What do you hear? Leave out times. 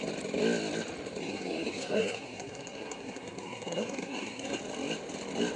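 Dirt bike engine being ridden hard.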